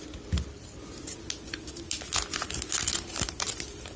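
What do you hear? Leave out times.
Wrapper of an O-Pee-Chee hockey card pack being torn open and crinkled by hand, in several bursts with pauses between.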